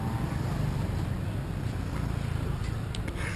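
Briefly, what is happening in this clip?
City street noise: a steady low rumble of passing traffic.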